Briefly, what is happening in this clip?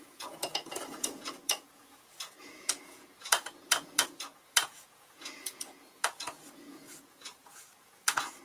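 Watercolour brush and palette being handled: irregular clicks, taps and rubbing for the first two thirds.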